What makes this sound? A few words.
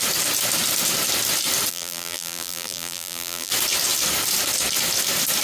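rain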